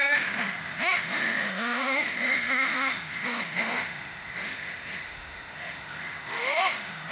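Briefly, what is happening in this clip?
Small two-stroke nitro engine of a radio-controlled monster truck revving hard and repeatedly, its high-pitched buzz rising and falling in quick glides as the throttle is worked.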